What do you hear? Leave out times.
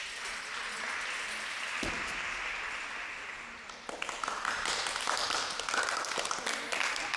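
A few people clapping in a gym hall.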